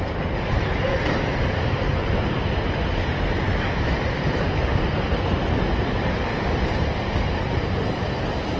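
Freight wagons rolling over the rails with a steady low rumble, and a diesel locomotive running alongside. One sharp knock comes just after the start.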